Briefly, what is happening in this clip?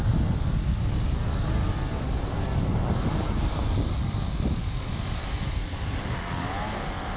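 Wind buffeting the microphone, with a leaf blower running.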